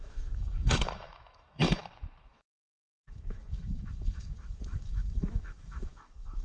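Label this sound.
shotgun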